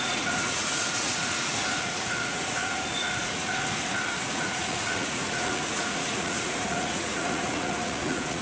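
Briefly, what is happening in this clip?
Ohmi Railway 800-series two-car electric train (set 806F) running past on the rails, with a steady rushing noise of wheels and motors.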